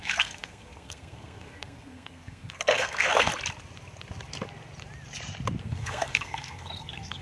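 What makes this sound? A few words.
water splashing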